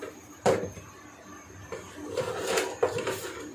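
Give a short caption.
Soaked sela rice poured from a plastic tub into a steel pot of boiling water: faint sliding and splashing.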